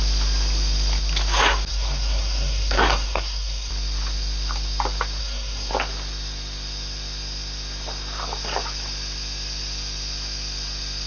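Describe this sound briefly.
Steady high drone of forest insects over a low rumble.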